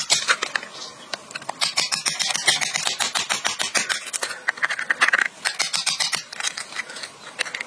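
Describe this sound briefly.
A tool scraping and digging through gravelly soil, in runs of rapid scratchy clicks separated by short pauses.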